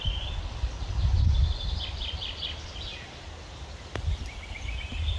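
Small songbirds singing short, high trilled phrases, three times, over a steady low rumble. A single sharp click comes a little past halfway.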